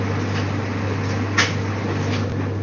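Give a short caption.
Scattered light clicks and knocks, about a dozen at uneven intervals, of things being handled in a kitchen, over a steady low hum.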